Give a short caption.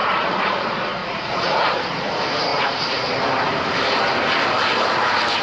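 Dassault Rafale fighter's twin Snecma M88 jet engines running loud during low display manoeuvres. The jet noise is continuous, and its pitch sweeps up and down as the aircraft passes and turns overhead.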